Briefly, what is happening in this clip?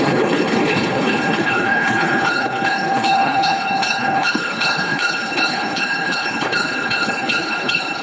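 ALCO FPA-4 diesel locomotive running as it moves off along the track.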